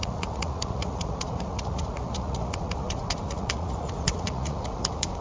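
Point of a small folding knife tapping and picking at an eggshell to make a hole in its top: faint, quick light clicks, about six a second.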